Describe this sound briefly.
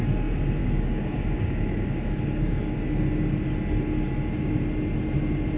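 Cabin noise inside an Airbus A350 climbing after takeoff: a steady roar of airflow and its Rolls-Royce Trent XWB engines.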